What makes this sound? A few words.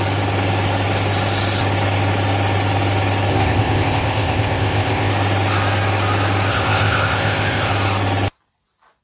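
lathe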